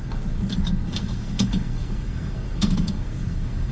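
Computer keyboard keystrokes: a handful of irregular key taps, with a pause of about a second midway, over a faint low hum.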